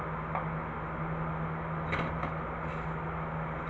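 A few light clicks of small metal tools being set down on a wooden table, once about half a second in and twice around two seconds in, over a steady low hum.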